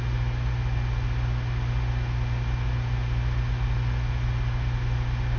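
Steady low hum with a faint hiss, the room's background noise, with no distinct event.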